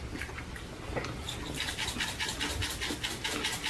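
Hand-held seasoning grinder being twisted over food: a quick, even run of faint rasping clicks, about five or six a second, starting about one and a half seconds in.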